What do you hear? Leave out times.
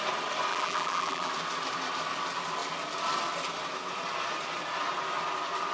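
Model railway locomotive's small electric motor whining steadily as it hauls a long train of tank wagons round the track, with a light clatter of wheels on the rails.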